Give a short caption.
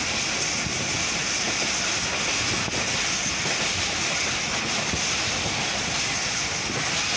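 Pakistan Railways' Business Express passenger train running at speed, heard from its coach window: the steady, loud rumble and rattle of the wheels on the track, with scattered clicks.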